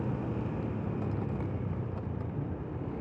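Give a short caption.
Motorcycle riding at road speed: the engine runs steadily under heavy, even wind and road noise.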